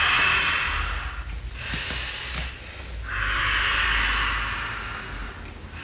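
A man breathing hard and audibly through the nose and mouth: several long, hissing breaths in and out, during a held standing yoga pose with the arms raised.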